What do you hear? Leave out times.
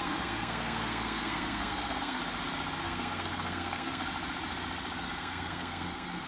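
Class 150 Sprinter diesel multiple unit's underfloor diesel engines running steadily at low power.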